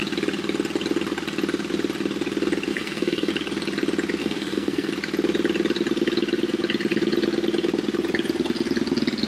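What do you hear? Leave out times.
2006 Triumph Thruxton's air-cooled parallel-twin engine running steadily at idle through a 2-into-1 exhaust.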